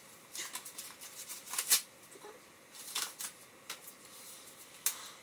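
Handling noises of a small leather key case and its packaging: irregular rustling with a few short, sharp clicks, the loudest about two seconds in.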